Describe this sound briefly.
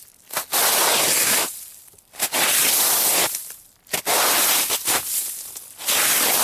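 A series of slides across snow.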